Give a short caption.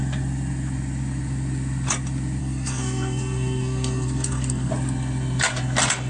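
Mini excavator's diesel engine running steadily, with a hydraulic whine that shifts in pitch as the arm works, while the bucket digs soil and knocks on stones: a dozen or so sharp clacks, most of them in the first two-thirds.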